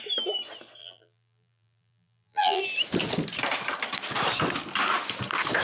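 A border collie whines in high, squeaky rising and falling glides for about a second, then falls silent. After the silence a loud run of rubbing, thumping and clattering begins, with a short whine at its start, as the phone is jostled about.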